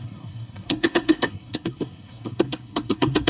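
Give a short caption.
Rapid metallic clicking from hand work on a Yamaha Mio Z scooter's open engine crankcase during reassembly.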